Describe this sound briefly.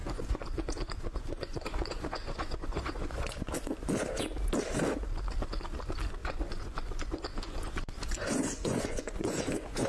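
Loud close-up eating sounds: chewing and mouth noises, with many short clicks and crackles.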